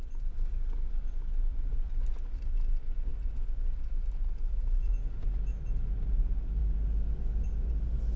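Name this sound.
camper van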